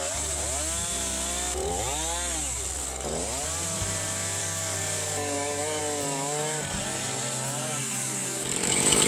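Two-stroke Husqvarna chainsaw cutting through wood. The engine's pitch rises and falls as the chain bites and bogs in the cut, and it grows loudest and harshest just before the end.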